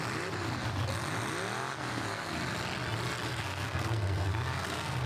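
Full-size V8 demolition derby car engines running and revving. The pitch rises and falls a few times in the first couple of seconds over a steady low engine drone.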